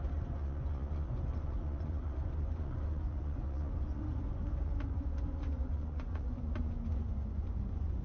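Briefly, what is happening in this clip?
Cessna 172 rolling out on the runway after landing, its engine at idle under steady wind and tyre rumble.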